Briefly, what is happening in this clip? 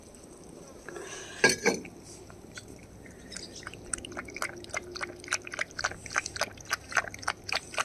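A cat chewing food from a bowl.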